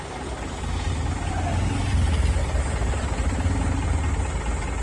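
Traffic in a jam: a steady low rumble of vehicle engines idling and creeping, which grows a little about a second in.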